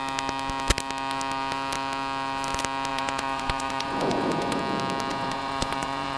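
Steady droning hum of the Flexrotor drone's engine and rotor holding a constant hover, with scattered faint clicks and a brief rough patch about three and a half seconds in.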